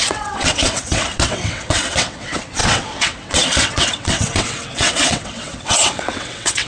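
Sharp, forceful exhales of a fighter throwing punches, mixed with irregular short knocks and taps from footwork and strikes.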